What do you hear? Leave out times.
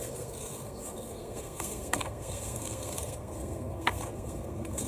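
Horticultural fleece rustling and crinkling as gloved hands tuck it down over a plant.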